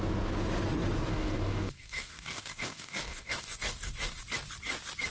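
A motorboat running at trolling speed, with engine hum, wind and wake wash. About one and a half seconds in it cuts off abruptly to a quick series of short scraping strokes, about three a second: a fire steel being struck over dry grass tinder to light a fire.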